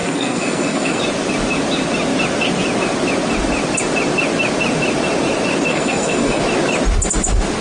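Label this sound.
bird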